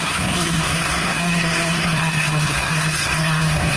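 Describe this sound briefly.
JCB Fastrac tractor driving with a Brantner Powertube silage trailer in tow: a steady diesel engine note under a broad rush of tyre and wind noise.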